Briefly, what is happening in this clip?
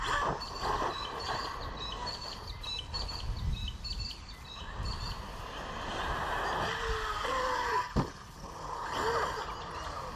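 Large Arrma brushless RC car driving hard: the motor's high whine rises and falls with the throttle over the rumble of the tyres on grass and dirt.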